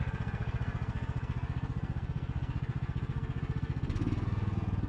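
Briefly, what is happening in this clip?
Kohler Courage 20 hp single-cylinder engine on a riding lawn tractor running steadily.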